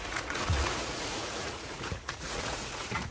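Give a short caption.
Plastic mailer crinkling and rustling as a fabric-wrapped bundle is slid out of it, with scattered handling clicks.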